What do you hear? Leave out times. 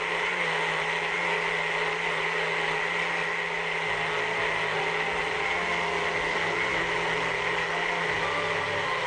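Electric countertop blender running steadily with a constant whine, blending a liquid sobia drink of powder, powdered milk and water.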